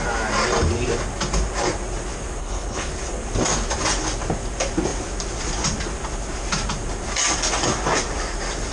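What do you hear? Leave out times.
Scattered rustles and clicks of paper and an envelope being handled with gloved hands.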